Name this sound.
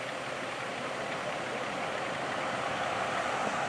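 fire truck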